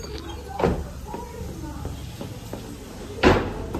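Two sharp thumps, one about a second in and a louder one near the end.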